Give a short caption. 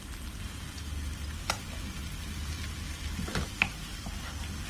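Creamy mushroom mixture sizzling in a nonstick frying pan while a spatula stirs and scrapes through it.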